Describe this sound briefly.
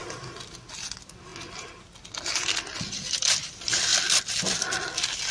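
Tissue paper crinkling and rustling as a wrapped bundle is opened by hand.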